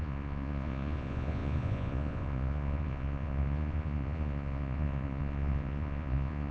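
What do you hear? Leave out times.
Inside a moving city bus: steady engine drone and road noise in the cabin, with no change in pace.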